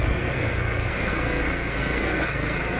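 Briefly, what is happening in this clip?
Honda CRF250L's single-cylinder four-stroke engine running at a steady cruise on a dirt trail, with a rushing noise over the engine note.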